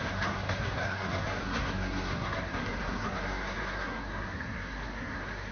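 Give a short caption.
Heavy-equipment diesel engine running steadily, with a low, even hum.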